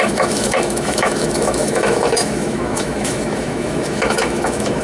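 Light metallic clicks and ticks of a 2.5 mm T-handle hex key working screws out of a printer's sheet-metal side panel, in three short clusters: in the first second, about two seconds in, and near the end.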